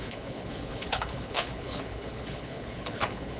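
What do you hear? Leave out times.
Short plastic clicks and taps as a Panasonic cordless phone handset is handled and seated in its charging cradle, five or so sharp clicks spread through, over a steady low hum.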